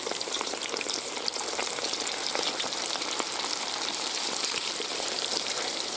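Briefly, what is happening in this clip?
Flour-dredged carp steaks frying in hot vegetable oil in a kazan.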